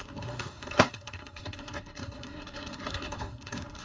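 Plastic side cover of a Samsung CLP-365W laser printer being handled and pried loose: a run of small plastic clicks and rattles, with one sharp snap about a second in.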